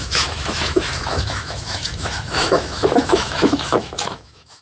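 Four-week-old Scottish deerhound puppies suckling at their mother: a run of wet smacking clicks mixed with short squeaks and grunts. The sound dies away near the end.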